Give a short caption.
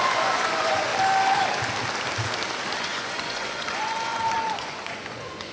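Audience applauding.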